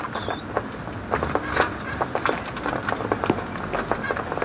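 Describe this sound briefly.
Cockatiels pecking and cracking seed off an aviary floor: a faint, steady patter of many small clicks.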